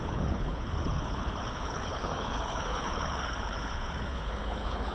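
Road traffic passing close by on a city street, cars and a minibus driving past in a steady, loud rumble, picked up by the tiny built-in microphone of camera sunglasses.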